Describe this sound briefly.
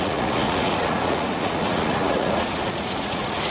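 Steady road and tyre noise heard from inside a moving vehicle.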